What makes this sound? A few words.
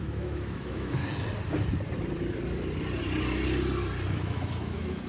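scooter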